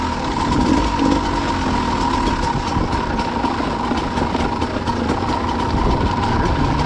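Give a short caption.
Two-stroke enduro motorcycle ridden over a rough, stony track, its engine revs rising and falling repeatedly with the throttle, over a steady high tone.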